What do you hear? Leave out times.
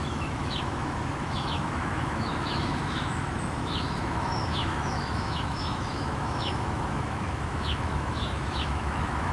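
Small birds calling in many short, high chirps, scattered irregularly, over a steady background hiss and low rumble.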